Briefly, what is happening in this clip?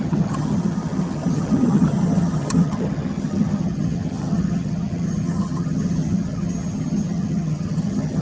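Steady low mechanical hum of running vehicles, with a constant drone and an even background rush.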